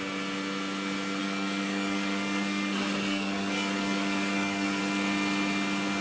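A 2017 IndyCar's Honda 2.2-litre twin-turbo V6 running flat out at steady high revs, heard from on board the car.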